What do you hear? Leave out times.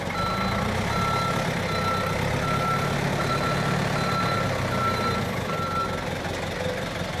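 Yale forklift engine running and revving up and down as it works at the lorry's trailer.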